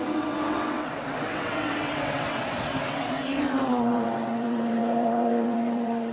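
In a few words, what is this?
race car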